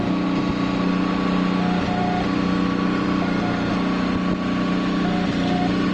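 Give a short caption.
Small gasoline engine of a Split-Fire 2265 two-way hydraulic log splitter running steadily at working speed as hickory rounds are split, its note shifting briefly a few times.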